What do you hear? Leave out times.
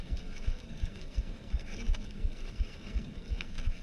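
Cannondale Trail 7 mountain bike riding a rough dirt trail: tyres rumbling over the ground, wind buffeting the camera microphone, and the bike rattling and knocking over bumps.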